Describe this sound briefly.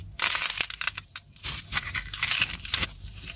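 Glitter-coated clay being squeezed and torn apart by hand: dense cracking and crunching.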